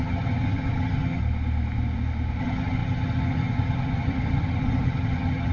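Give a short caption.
Single-engine light aircraft's piston engine and propeller running steadily on final approach, heard from inside the cabin.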